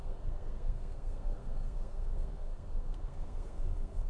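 Steady low background rumble with a faint click about three seconds in.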